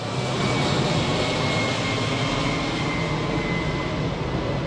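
Boeing 767-300 airliner's twin jet engines, a loud steady rush with a faint high whine that slowly falls in pitch, fading in over the first half second.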